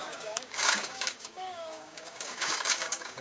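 Indistinct voices in a small room, broken by several short bursts of rustling or clattering noise, one about a second in and a cluster near three seconds.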